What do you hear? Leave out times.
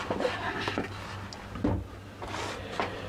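A cardboard box being opened by hand.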